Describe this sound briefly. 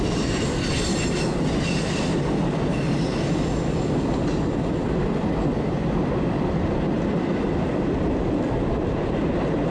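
Steady rolling rumble of a moving passenger train, picked up on the rear open platform of its last car, with a double-stack container freight train running close alongside on the next track.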